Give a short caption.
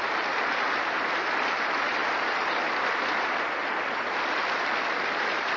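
A large theatre audience applauding steadily in a long standing ovation, easing slightly a few times.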